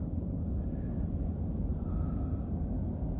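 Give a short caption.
Steady low rumble of an underground railway station's background noise, with faint brief tones now and then above it.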